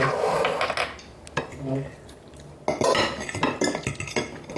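Metal forks and a serving spoon clinking and scraping against ceramic plates and bowls while people eat. The sharp clinks bunch together a little after halfway.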